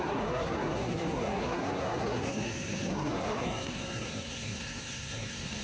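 A zipline trolley's pulleys running along the steel cable at speed, with wind rushing over the microphone. It makes a loud, steady rushing noise that swells twice, about half a second in and again around two and a half to three and a half seconds in.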